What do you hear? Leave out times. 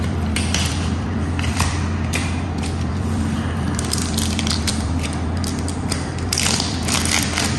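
Sleeved Pokémon card booster pack being torn open and handled, the cardboard sleeve and foil wrapper crinkling and rustling.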